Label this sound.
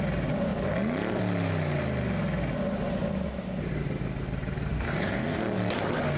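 car exhaust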